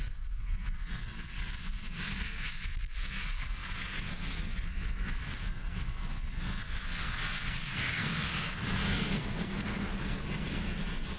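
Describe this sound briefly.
Northrop F-5's twin General Electric J85 turbojets at taxi power: a steady jet whine over a heavy low rumble. The whine swells and fades as the jet rolls past.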